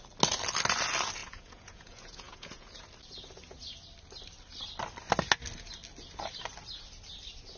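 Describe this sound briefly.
Car tyre rolling over and crushing small objects, a plate of candy-coated sweets and a yellow plastic toy, in about five separate bursts of crunching and crackling.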